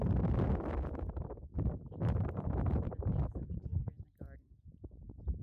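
Wind buffeting the phone's microphone in two long, loud gusts of rumbling noise.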